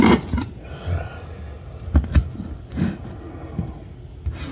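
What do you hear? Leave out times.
Chef's knife cutting pepperoni slices in half on a plastic cutting board: a handful of scattered knocks of the blade on the board.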